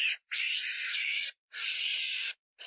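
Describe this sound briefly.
Calls of the small Asian mongoose (chồn đèn) played back as a hunting lure.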